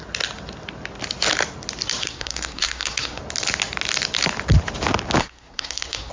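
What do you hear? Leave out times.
Close crackling and rustling right at the phone's microphone as a Maltese's muzzle and fur brush against it.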